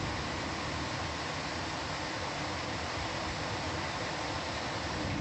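Steady hiss of an open intercom/broadcast audio line with nothing else standing out; a faint low rumble comes in briefly near the end.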